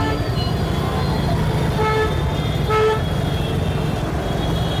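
Honking in jammed city traffic: several short vehicle horn beeps, at the start, about two seconds in and about three seconds in, over a steady low rumble of idling motorcycle and car engines.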